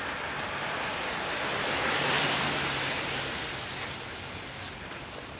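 A car passing on a rain-wet road: its tyre hiss swells to a peak about two seconds in and fades away, over steady rain.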